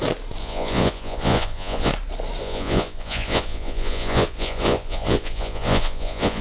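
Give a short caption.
Crushed ice being bitten and chewed close to a clip-on microphone: dense, irregular cracking and crunching that goes on almost without a break.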